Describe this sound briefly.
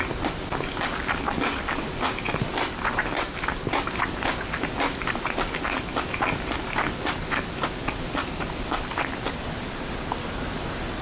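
A person chewing a mouthful of rice and kimchi up close.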